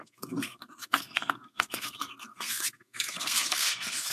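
A paper page of a picture book being turned by hand: soft rustling and crackling with small clicks, building to the loudest rustle near the end as the page swings over.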